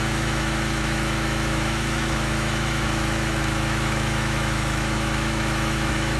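Small gas engine of a Huskee log splitter running at a steady speed.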